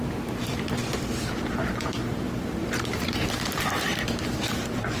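A picture book's paper page being turned: a few faint clicks, then a soft rustle that is loudest about three and a half seconds in.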